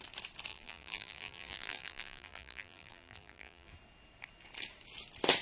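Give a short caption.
Clear plastic packaging film crinkling and rustling in irregular bursts as hands unwrap packed parts.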